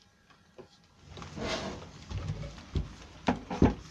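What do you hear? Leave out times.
Clamps being handled on a workbench while a band clamp's strap is wrapped around a bent-plywood form.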